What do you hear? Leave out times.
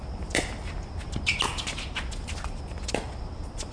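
Pickleball rally.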